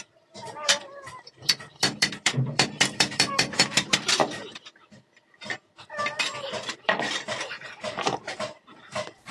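Small hand hammer tapping on a steel hasua (sickle) blade clamped in a metal holder: a quick run of ringing metallic strikes about two seconds in, then scattered taps.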